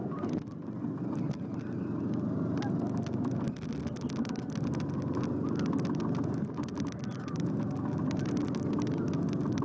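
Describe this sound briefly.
Go-kart engine running steadily under way, with the kart rattling and clicking as it runs over the track.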